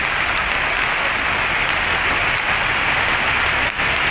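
Heavy rain falling steadily: a dense, even hiss with a few scattered drip ticks.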